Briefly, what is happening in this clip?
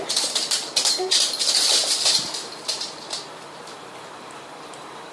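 A small dog's claws clicking rapidly and irregularly on a hardwood floor as it hops about on its hind legs.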